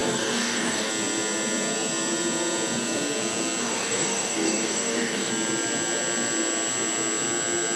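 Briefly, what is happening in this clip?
MPCNC router cutting craft foam: its Emax 2822 brushless motor, used as the spindle at about 6000 rpm, whines steadily and high, while the machine's stepper motors hum underneath, jumping between pitches in steps as the tool changes direction and speed.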